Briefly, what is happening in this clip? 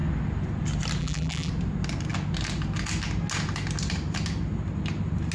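Foil-laminate ENO sachet crinkling and crackling in the fingers as it is handled and torn open, in irregular clusters of sharp crackles.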